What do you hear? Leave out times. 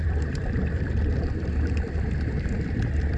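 Underwater ambience: a steady muffled rush of water with a low hum and scattered faint clicks.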